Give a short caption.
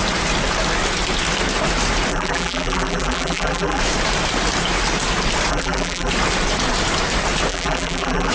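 Steady rain: an even hiss with many small, sharp drop ticks scattered through it, unchanging throughout.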